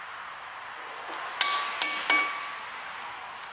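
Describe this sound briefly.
Metal knocks and clicks as a new brake disc is seated on a van's rear hub, over a broad hiss in the first part.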